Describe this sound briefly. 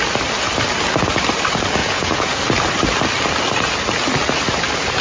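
Heavy rain falling steadily, with frequent irregular sharp taps of drops landing close by.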